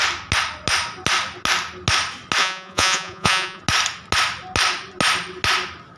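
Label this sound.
hammer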